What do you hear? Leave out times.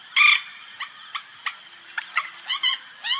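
Common moorhen calling, played as a hunting lure call: loud, sharp calls at irregular intervals and runs of short clipped notes.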